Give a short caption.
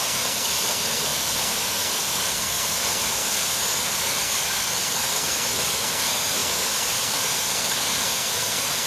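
Water cascading over a rocky waterfall, a steady loud rush of falling water.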